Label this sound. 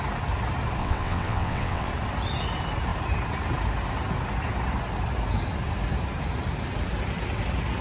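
bus engine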